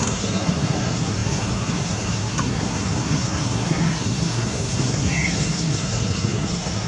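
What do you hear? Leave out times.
Steady low rumble like a motor running.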